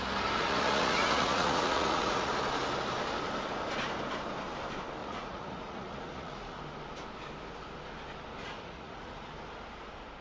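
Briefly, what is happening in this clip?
Kenworth T909 grain truck's diesel engine approaching and slowing.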